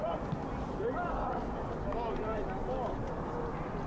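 Several distant voices shouting and calling over one another across a soccer field, from players and spectators, with a low rumble underneath.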